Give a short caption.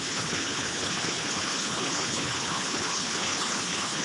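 Stream water rushing over rocks, a loud steady rush.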